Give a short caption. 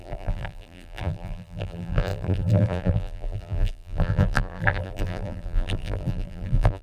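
Underwater sound as picked up by a submerged camera.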